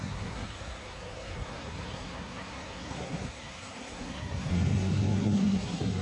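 City street traffic on wet roads: a steady wash of passing cars and tyre noise. About two-thirds of the way through, a vehicle's engine hum swells close by for a second or so.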